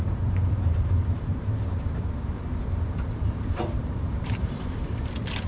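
A steady low rumble with a few light, scattered clicks of small parts and a screwdriver being handled while a screw is fitted into a Porsche 914's headlight mechanism.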